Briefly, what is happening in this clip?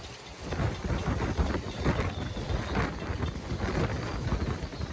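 Hurricane-force wind gusting across a marina of moored sailboats and buffeting the microphone, a heavy uneven rumble with a faint high whistle at times.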